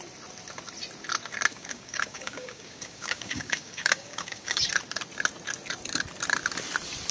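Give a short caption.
Puppies eating dry dog kibble off a concrete floor, chewing the pellets with many irregular, sharp crunches.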